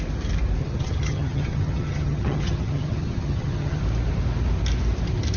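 Scattered light clicks and clinks from two tussling ringneck parakeets, from their metal leg chains and beaks, a few in quick clusters near the start and again about five seconds in. Under them runs a steady low rumble of street traffic.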